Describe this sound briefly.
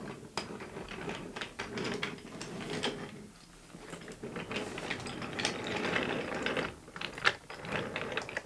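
Wooden-railway toy engines being pushed by hand along wooden track: a busy run of clicks and rattles as they roll and knock together.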